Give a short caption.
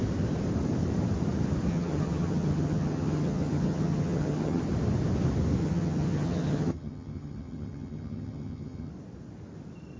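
Steady rush of water pouring over a low dam's weir, mixed with wind on the microphone.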